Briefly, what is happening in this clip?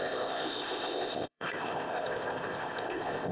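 Scuba regulator breathing underwater: a steady rushing of bubbles.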